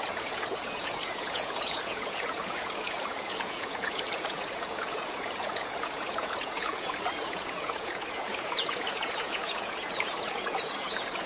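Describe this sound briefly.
Waterfall pouring into a rocky pool: a steady rush of water.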